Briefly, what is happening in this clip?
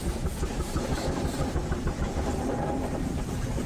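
Antique steam traction engine running under way: quick, even exhaust beats and the clatter of its gearing and iron wheels, with a hiss of steam.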